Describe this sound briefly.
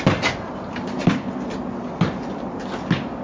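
Basketball being dribbled on a hard floor.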